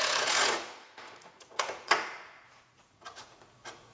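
Cordless impact wrench running a bolt up through an aluminum muffler heat shield, stopping about a second in. A few light clicks and taps follow.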